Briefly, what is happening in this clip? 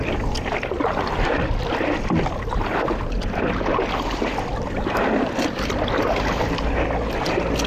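Paddle strokes in seawater from a stand-up paddleboard: repeated irregular splashes and drips as the blade dips in and lifts out. A low steady hum runs underneath.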